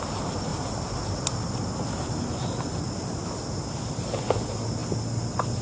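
Steady, high-pitched chorus of insects, with one sharp click about one and a half seconds in and a few softer clicks near the end as climbing gear is handled.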